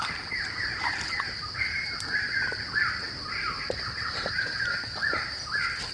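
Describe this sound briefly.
Outdoor ambience: a bird calling in rapid runs of repeated chirping notes over a steady high insect drone. Water splashes now and then as hands work in a shallow stream.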